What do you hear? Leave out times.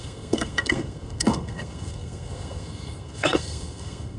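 A metal pry tool clinking and tapping against the steel drive flange of a Land Rover Series 2A front hub as the flange is worked loose around its edges.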